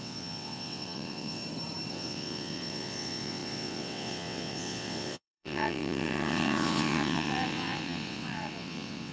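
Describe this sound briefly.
Outdoor background ambience: a steady low rumble with two thin, steady high-pitched tones over it and faint indistinct voices.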